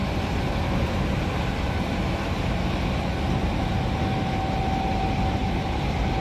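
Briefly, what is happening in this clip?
Interior running noise of a Class 319 electric multiple unit at about 80–85 mph: a steady rumble of wheels on rail.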